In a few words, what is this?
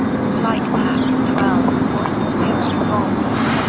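RC plane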